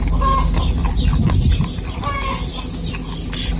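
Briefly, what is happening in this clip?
Hens clucking repeatedly in short calls.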